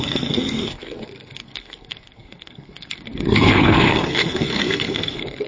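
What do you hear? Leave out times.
Underwater breathing of a scuba diver.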